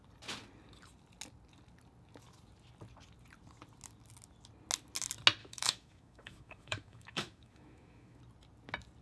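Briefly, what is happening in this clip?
King crab leg shell cracking and snapping as it is broken apart by hand.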